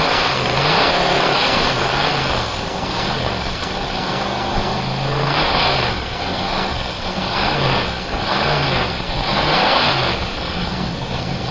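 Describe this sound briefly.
Rat-rod 1940s Ford pickup's engine idling through open stack exhaust pipes.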